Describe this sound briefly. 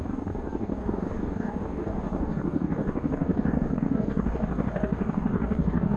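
Helicopter rotor chopping steadily in a rapid pulse, with a faint high steady whine above it.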